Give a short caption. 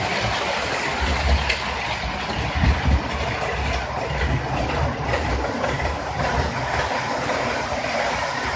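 HO scale model trains running on track laid on table-top baseboards: a steady rolling and motor noise.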